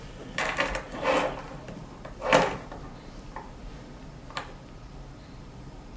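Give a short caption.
Handling noise from a smartphone in a protective case being picked up and moved.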